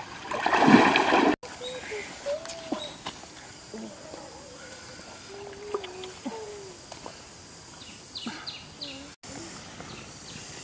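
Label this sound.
water splash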